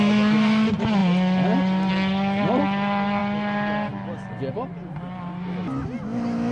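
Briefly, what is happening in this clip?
Rally car engine at full throttle along the stage, its pitch climbing through the gears.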